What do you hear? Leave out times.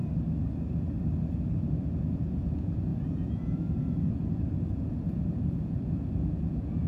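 Steady in-flight cabin noise of an Airbus A380, a constant low rumble of engines and airflow heard from a window seat over the wing.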